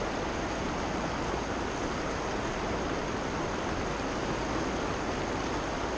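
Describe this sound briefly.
Shallow rocky stream running over stones in small rapids, a steady rushing splash.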